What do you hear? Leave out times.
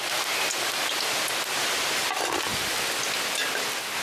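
Oil sizzling steadily as deep-fried egg chops are lifted out.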